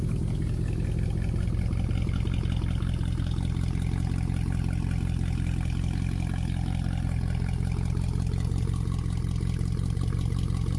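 Mercedes C63 AMG V8 idling steadily through a custom exhaust with the catalytic converters and resonator removed and only the rear mufflers left, heard at the quad tailpipes. Pretty loud just at idle.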